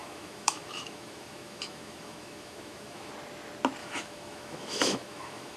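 Metal spoons clicking and scraping while scooping whipped topping from a plastic tub and dropping it into a silicone mold: a handful of light, scattered clicks, the loudest scrape about five seconds in.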